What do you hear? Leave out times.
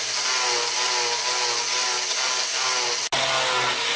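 Electric angle grinder with a sanding disc running with a high whine as it sands a wooden knife handle, the pitch wavering under load.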